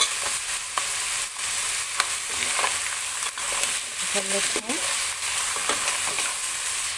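Crabs and shrimp sizzling in hot oil in a pot. A slotted spoon stirs them, and the shells scrape and click against the pot.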